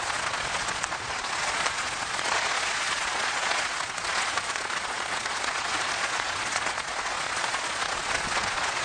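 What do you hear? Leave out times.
Steady rain falling on a pond's surface and the surrounding wet ground, an even hiss with no break.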